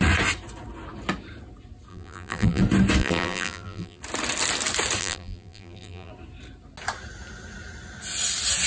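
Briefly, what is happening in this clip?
Slices of pork belly sizzling in a hot grill pan.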